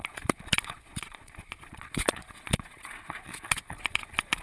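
Paws of a running miniature schnauzer slapping and splashing through shallow water on wet sand, heard from a camera strapped to the dog, in quick, irregular thumps.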